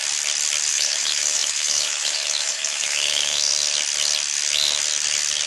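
Dermapen electric microneedling pen running with a steady buzz as its needle tip is worked over the skin of the nose.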